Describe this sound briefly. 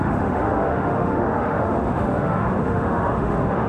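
Steady droning hum of an electric RC helicopter in flight, heard from the ground at its takeoff point, with slow rises and falls in pitch.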